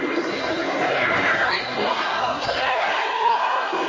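Live basketball game sound on a gym's hardwood court: a ball bouncing, and sneakers squeaking in a flurry of short squeals in the middle, with players' voices around them in the hall.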